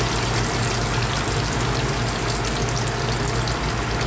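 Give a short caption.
Coconut milk pouring in a thin stream into a frying pan of pork adobo, a faint steady pouring sound.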